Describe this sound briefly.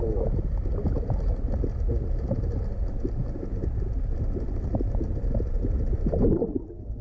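Action-camera microphone submerged in river water: a loud, muffled underwater rumble with gurgling bubbles as hands and a released trout churn the water.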